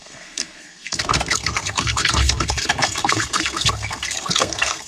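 Water sloshing and swirling in a plastic tub as it is stirred briskly with wooden sticks, dissolving oxalic acid powder. The stirring starts about a second in and dies away near the end.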